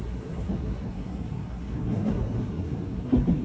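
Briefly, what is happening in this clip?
Shinkansen Hikari train heard from inside the passenger cabin: a steady low rumble of the train running on the rails, with several brief louder knocks from the wheels and track.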